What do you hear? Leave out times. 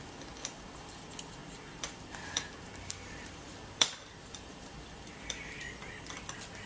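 Irregular sharp metallic clicks and taps as small metal parts, alligator clips and wires are handled on a tiled workbench, a couple of dozen over the stretch.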